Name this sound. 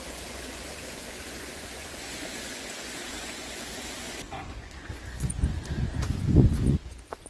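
creek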